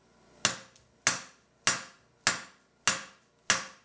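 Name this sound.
hammer on anvil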